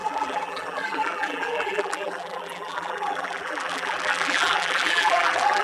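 Several men's voices shouting and calling out at once on a rugby pitch, growing louder near the end.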